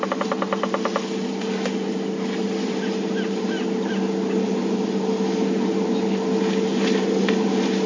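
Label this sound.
vehicle engine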